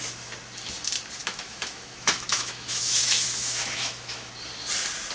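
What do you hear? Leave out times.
Irregular small clicks, taps and scratches of handling at a calligraphy desk.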